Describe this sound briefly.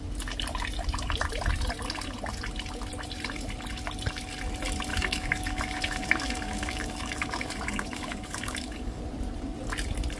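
Rain dripping: water drops falling in quick, irregular ticks over a steady wash of trickling rainwater.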